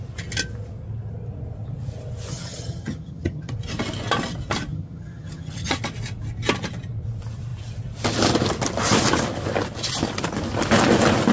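Clinks and knocks of pots and metal ware being handled, scattered through the first half, then a denser, louder stretch of clattering and scraping for about five seconds.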